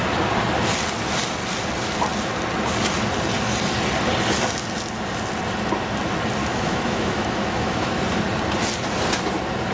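Food frying in a hot pan: a steady sizzling hiss with scattered crackles and pops.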